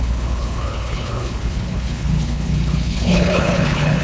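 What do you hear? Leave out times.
A low steady hum.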